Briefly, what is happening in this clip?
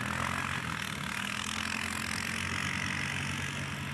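ATV engines revving up and down as quad bikes spin and slide on snow, with a steady hiss under the engine note.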